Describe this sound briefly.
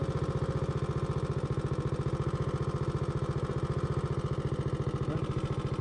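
Realtree RT200 minibike's 196cc single-cylinder four-stroke engine, with a custom exhaust, idling steadily.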